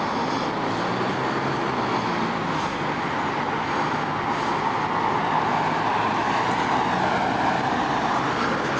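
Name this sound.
road traffic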